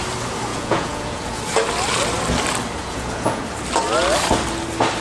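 Snack-stall kitchen and market bustle: a steady hiss with sharp knocks of utensils every second or so and snatches of voices in the background.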